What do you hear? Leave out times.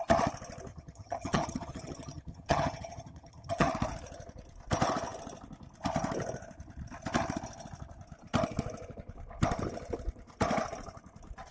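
A boat's motor running.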